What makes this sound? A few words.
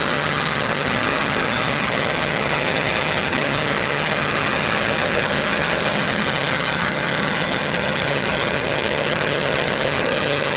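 track maintenance machine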